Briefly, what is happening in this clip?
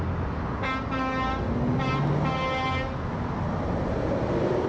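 Scania R730's V8 diesel running under load as the truck drives past, and two blasts of its horn.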